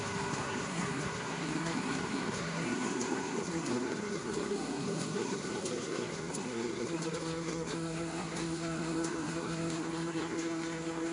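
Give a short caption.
A White 140 tractor running steadily under load, driving a New Holland 790 forage chopper that picks up a windrow and blows the chopped crop into a forage wagon.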